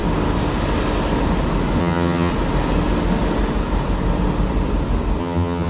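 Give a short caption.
Passenger ferry under way: a steady low engine rumble with a faint constant hum in it, mixed with rushing sea water and wind.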